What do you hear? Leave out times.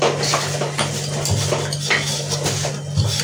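Wooden rolling pin rolling out paratha dough on a countertop, with irregular light knocks and clicks as the pin and hands move, over a steady low hum.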